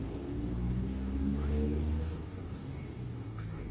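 A road vehicle driving past close by, its engine note rising as it accelerates. It is loudest about two seconds in, then fades.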